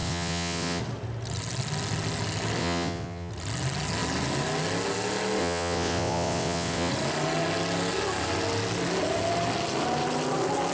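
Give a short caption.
Several demolition derby car engines revving up and down over one another, loud and continuous.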